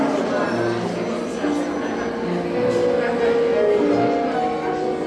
Café Slavia, Old Town, Prague-Prague, Czech Republic - Café Slavia, Prague